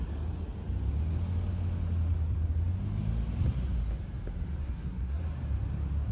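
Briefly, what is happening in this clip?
Street traffic.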